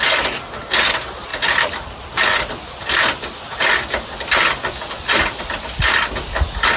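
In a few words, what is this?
mechanism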